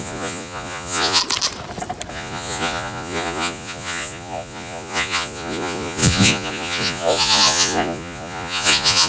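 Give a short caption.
Hand-held hoof shears snipping through a goat's overgrown hoof wall.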